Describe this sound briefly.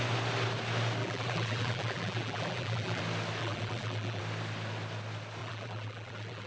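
Motor yacht under way on open water: the steady rush of water and wake with a low, steady engine hum.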